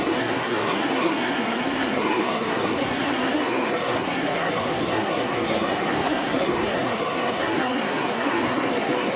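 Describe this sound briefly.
Cabin noise of a Van's RV-9A light aircraft in flight on its landing approach: the single piston engine and propeller running steadily under a rush of airflow. The engine note shifts slightly in pitch a few times.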